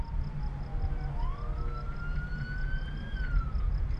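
Emergency vehicle siren wailing in one slow cycle: the pitch dips at first, climbs to a higher tone and rises gently, then falls near the end, over a steady low rumble.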